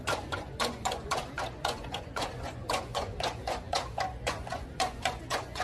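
Bamboo percussion tubes struck with sticks in a quick, steady rhythm of sharp, lightly ringing strikes, about four a second, accompanying an Igorot dance.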